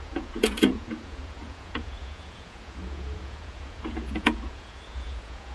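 A few light clicks and knocks of clear plastic tubing being handled against the neck of a plastic canister. There are two close together about half a second in, and another sharp one near the end.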